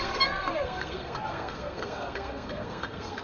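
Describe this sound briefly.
Several people talking and calling out over one another.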